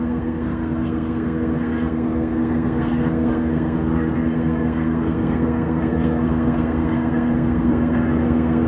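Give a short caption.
Jet airliner cabin noise heard at a window seat in flight: the turbofan engines and airflow give a steady loud drone with a low rumble and steady humming tones.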